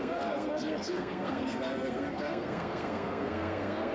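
Several stock-car engines running hard at once on a dirt race track, their pitches wavering up and down as the drivers work the throttle.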